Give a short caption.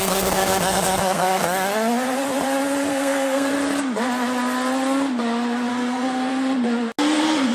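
Rally car engines revving hard on a tarmac stage: the engine note climbs and drops again and again as the cars accelerate and shift through the gears.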